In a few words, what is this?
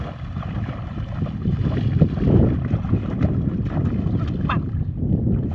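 water splashing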